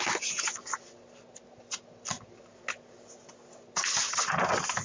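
Pages of a picture book being handled and turned: a few soft clicks and paper rustles, then a longer rustle of the page about four seconds in.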